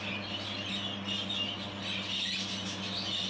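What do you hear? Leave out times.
Budgerigars chattering and warbling continuously.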